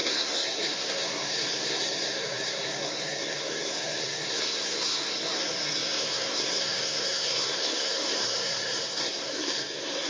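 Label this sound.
pulling engine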